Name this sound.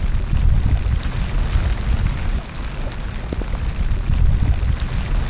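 rain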